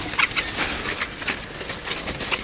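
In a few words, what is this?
birds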